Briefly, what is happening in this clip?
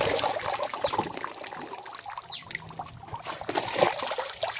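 Water poured from a pot over the roots of a freshly dug ginger clump, trickling and splattering through the roots as the soil is washed off.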